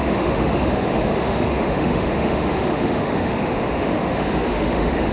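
Ocean waves breaking and washing up a rocky shore: a steady roar of surf.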